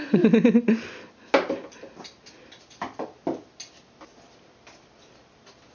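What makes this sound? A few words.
cat wand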